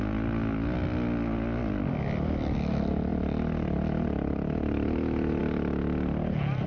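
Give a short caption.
Several motocross dirt bikes racing, their engines revving up and down with throttle and gear changes, several pitches overlapping and sweeping at once.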